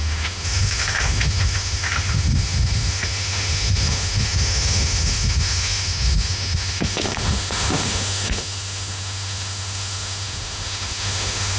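Top round steaks sizzling in a hot cast iron skillet over a wood fire, a steady hiss. A few sharp clicks come about two-thirds of the way through, and the sizzle is quieter after that.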